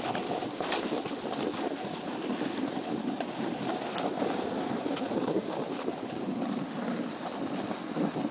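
Wind buffeting the microphone: a steady, loud, rumbling rush with a few faint sharp clicks scattered through it.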